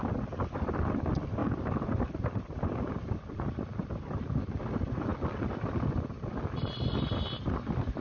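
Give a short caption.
Wind buffeting the microphone on a moving motorcycle, with the bike's engine and road noise underneath.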